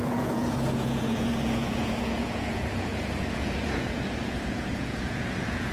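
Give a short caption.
Road traffic: vehicles passing.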